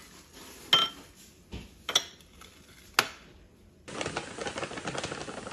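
Ceramic tableware clinking sharply about five times. From about three and a half seconds in, a paper flour bag crinkles and rustles steadily as flour is poured from it into a ceramic mixing bowl.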